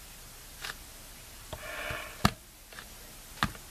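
Three sharp clicks in a quiet small room: a faint one about a second in, then two louder ones a little over a second apart near the end, with a soft breathy rustle just before them.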